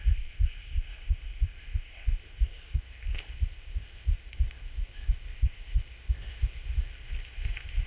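Irregular low thumping of wind buffeting and riding jolts on the camera's microphone as a fat bike rides over packed snow, over a steady hiss.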